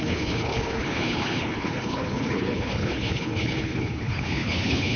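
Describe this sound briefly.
Freight train of loaded container flat wagons rolling past: a steady rumble of wheels on rail, with faint thin squealing tones from the wheels.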